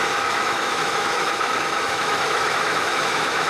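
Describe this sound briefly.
Milling machine spindle running steadily with a steady whine, a center drill turning in it to spot-drill and countersink hole positions.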